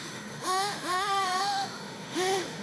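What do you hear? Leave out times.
Small nitro glow engine of a radio-controlled buggy revving up and down in short throttle bursts: about ten rising-and-falling whines in quick succession.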